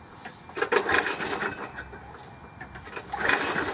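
A Craftsman push mower's air-cooled engine being cranked with its recoil starter rope: two pulls, each a brief whirring crank about a second long, with the engine not catching in between. It is a cold engine that is hard to start.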